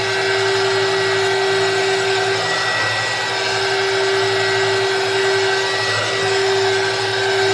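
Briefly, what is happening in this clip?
Handheld craft heat tool running steadily, its fan whirring with a constant hum, blown over wet paint to dry it.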